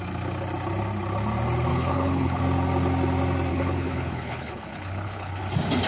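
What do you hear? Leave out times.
JCB 3DX backhoe loader's diesel engine running, revving up and settling back several times as the loader works its bucket.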